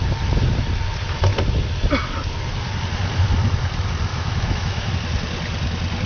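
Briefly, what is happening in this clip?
Steady low rumble of a vehicle under way, with a thin, steady whine above it.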